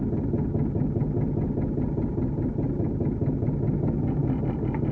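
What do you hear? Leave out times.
Motor yacht's engine running steadily while under way: a continuous low engine hum.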